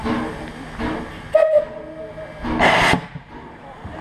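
Metal clanks at the screw coupling between a steam locomotive and a wooden carriage as it is worked by hand. The loudest is a sharp clank about one and a half seconds in that rings briefly, and a short hiss follows near the three-second mark.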